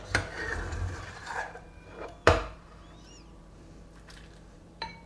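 Metal ladle scooping mushroom broth from a stainless steel saucepan, scraping and clinking against the pan, with one sharp clink about two and a half seconds in and a lighter one near the end.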